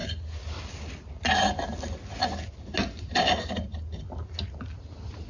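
Metal scraper prying and scraping between a stuck head gasket and an engine's cylinder head: a few short scrapes, with a sharp click about two and a half seconds in.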